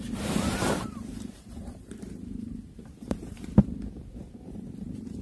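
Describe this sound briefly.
Young kittens mewing.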